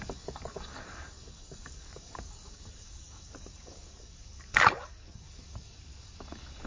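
Small clicks and rustles as a hook is worked out of a bluegill's mouth. About four and a half seconds in comes one short, sharp splash as the fish is let go and hits the water beside the kayak.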